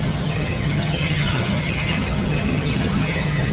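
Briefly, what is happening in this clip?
Forest ambience.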